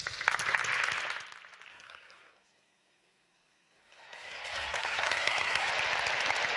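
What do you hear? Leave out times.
Audience applauding.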